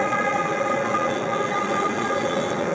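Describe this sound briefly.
A column of motorcycles passing through a road tunnel, engines running, with horns held in long overlapping blasts at several pitches. The sound echoes off the tunnel walls.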